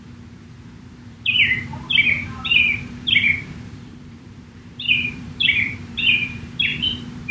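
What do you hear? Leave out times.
A small songbird singing in repeated phrases of quick, falling chirps: six runs of several notes each, with short pauses between. A faint steady hum runs underneath.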